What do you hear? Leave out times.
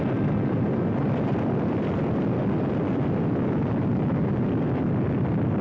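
Loud, steady wind rush on a motorcycle rider's helmet-camera microphone, mixed with the running of motorcycle engines while riding along in a convoy.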